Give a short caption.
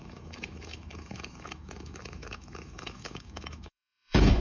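A cat chewing and gnawing on something held in its front paws: faint, quick, irregular crunching clicks.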